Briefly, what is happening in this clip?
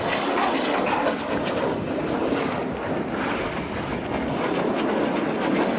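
Red Arrows BAE Hawk T1 jets flying past, their jet engine noise a loud, steady rushing sound.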